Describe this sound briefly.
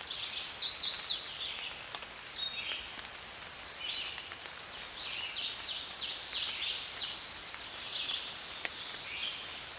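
Small songbirds chirping and singing continuously.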